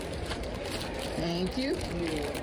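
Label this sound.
room noise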